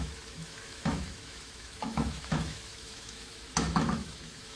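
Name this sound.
frying pan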